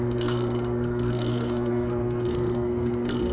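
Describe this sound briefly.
A spinning reel ticking mechanically under strain as a large hooked sturgeon pulls against the line, over a steady low hum.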